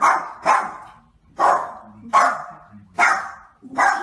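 A small white dog barking repeatedly at a cheetah on a television screen: about seven sharp barks, a quick few at first, then about one a second.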